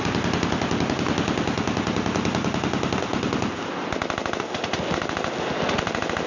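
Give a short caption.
Many machine guns firing at once, a continuous dense rattle of overlapping automatic fire.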